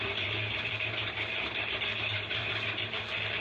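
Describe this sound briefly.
A motor or engine running steadily.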